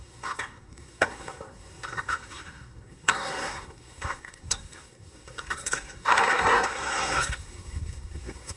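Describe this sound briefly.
Rear wheel of a 2022 Honda Ridgeline spinning while jacked up.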